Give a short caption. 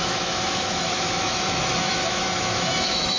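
Router spindle on a Joe's 4x4 Hybrid CNC machine running at a steady whine while its bit carves a relief into a softwood disc, with a continuous rasp from the cutting.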